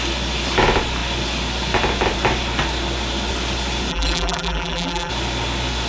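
A few light clicks and clatters of small objects being handled on a work bench: one a little under half a second in, a quick cluster of three or four about one and a half seconds in, and a single small tick a couple of seconds later, over a steady faint hum.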